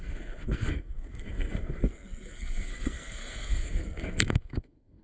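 Wind buffeting the microphone and rumbling handling noise as the camera and gear are moved about, broken by a few sharp knocks. A quick pair of clicks comes just before the sound drops away suddenly about four and a half seconds in.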